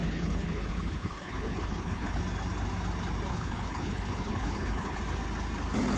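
Heavy diesel engine running steadily at low speed; about five and a half seconds in it gets louder, with a stronger steady hum.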